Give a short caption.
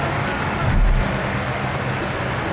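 Steady stadium crowd noise, an even wash of sound.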